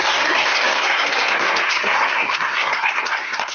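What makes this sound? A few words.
applause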